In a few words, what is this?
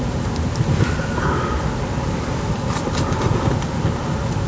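cutlery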